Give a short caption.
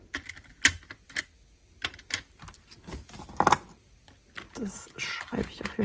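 Paper and money handled on a tabletop: a small paper ticket crumpled, banknotes rustling, and scattered sharp taps and clinks of coins and objects set down.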